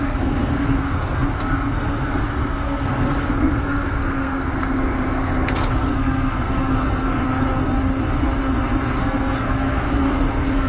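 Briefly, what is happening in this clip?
Mountain bike rolling at a steady pace on asphalt: wind rumble on the camera microphone over a steady hum from the knobby tyres.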